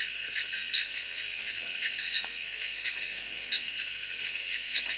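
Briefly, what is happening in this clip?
Night chorus of crickets and other insects: steady high trilling with rapidly pulsing calls layered over it. A few faint knocks sound now and then.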